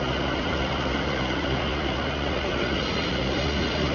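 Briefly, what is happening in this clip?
Crawler bulldozer pushing sand: its diesel engine runs steadily under load, with occasional clatter from the tracks.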